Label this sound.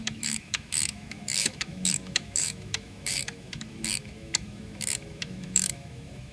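ratchet wrench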